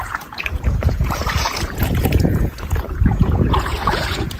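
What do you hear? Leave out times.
Kayak paddling.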